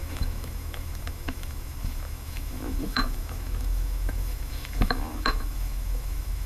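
Pink silicone spatula stirring a white foamy slime mixture in a glass bowl, with four sharp clicks of the spatula striking the glass, the loudest about halfway through.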